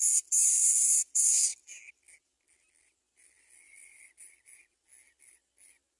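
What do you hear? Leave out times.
Greater coucal nestling's high-pitched begging calls as it is fed.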